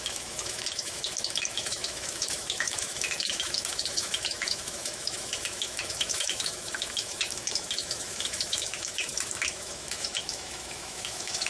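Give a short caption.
Battered chicken breast frying in hot vegetable oil in a cast-iron skillet: a steady sizzle with many sharp crackles and pops.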